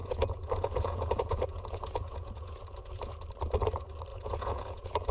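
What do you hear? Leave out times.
Bicycle on the move, rattling and clicking irregularly, with a steady low rumble underneath.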